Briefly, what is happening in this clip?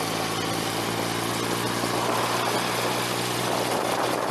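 Yamaha R1's inline-four engine running at a steady low speed.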